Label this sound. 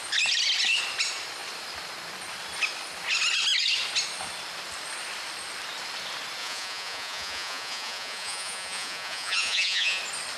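parakeet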